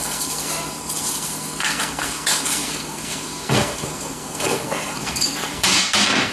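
Scattered knocks and clatters of kitchen handling, including a wooden wall cabinet door being opened and shut, with the loudest knock about five and a half seconds in. A faint steady hum sits underneath.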